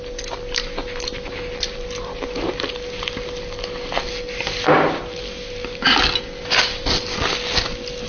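Mouth sounds of a person eating raw lobster meat: soft chewing and wet clicks, with one sharp knock about four and a half seconds in. A rustle of paper near the end as a napkin wipes the mouth, all over a faint steady hum.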